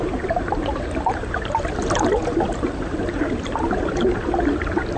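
Soft gurgling of water with many small scattered bubbly pops over a low hiss.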